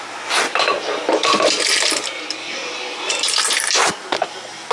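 A glass mason jar being handled and filled with water: a few knocks and clinks of glass, with short bursts of running and splashing water.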